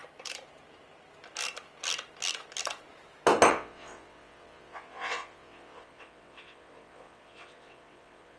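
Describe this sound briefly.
Small metal clinks and taps of bolts and washers against a Pontiac 350 V8's timing cover as the cover bolts are started by hand.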